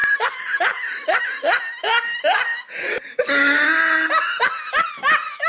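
High-pitched laughter in a run of short falling 'ha' pulses, about two or three a second, with a longer drawn-out stretch midway and a rising note near the end.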